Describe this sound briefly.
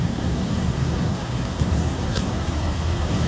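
Cat chewing on a freshly killed chipmunk.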